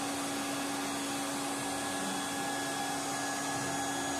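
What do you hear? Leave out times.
Wet-extraction upholstery cleaner's vacuum motor running steadily, with a constant whine, as its hand nozzle is drawn over a fabric chair seat to wash it.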